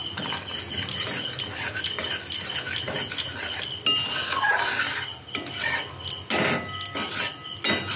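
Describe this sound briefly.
A metal spoon scraping and clinking rapidly against an aluminium kadai as sugar is stirred while it melts and caramelizes over a gas flame.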